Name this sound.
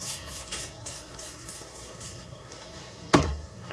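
scrubbing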